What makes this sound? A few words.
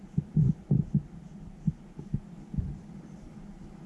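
cat licking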